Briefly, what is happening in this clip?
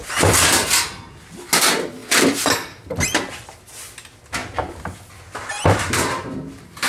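Sheet metal being turned on a bar folder and its edges bent over: irregular clanks and thunks of the folder and the sheet, with the sheet rattling as it is handled.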